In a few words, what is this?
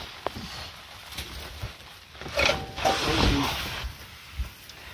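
grass rustling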